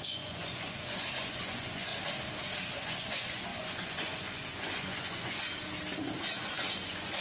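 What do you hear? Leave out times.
Kobelco SK75 excavator working: its diesel engine runs under steady load with a hydraulic hum while the bucket scrapes and clanks through rock and soil, digging a trench.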